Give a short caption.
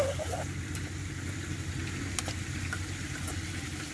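A steady low drone like an idling engine.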